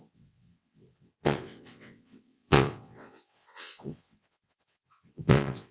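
Acoustic guitar being handled before playing: three sharp knocks, about a second in, near the middle and near the end, each followed by a brief ringing of the strings. Heard through a video-call connection.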